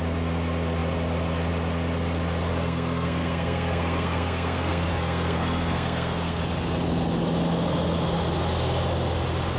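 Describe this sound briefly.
Piston engine and propeller of a DR-107 One Design aerobatic plane running at high power, heard loud and close from on board.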